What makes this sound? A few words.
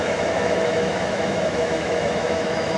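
freight train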